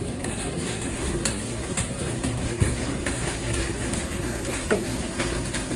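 A long döner knife shaving meat off a vertical döner spit, with light, scattered clicks and taps of the blade against the wooden spatula and metal tray, over a steady background rush.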